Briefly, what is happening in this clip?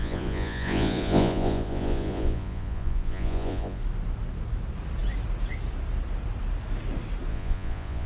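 Electric RC monster truck running in several short bursts of throttle on a dirt path, over a steady low rumble of wind on the microphone.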